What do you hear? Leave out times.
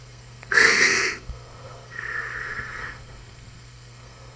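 A person breathing through the nose close to the microphone.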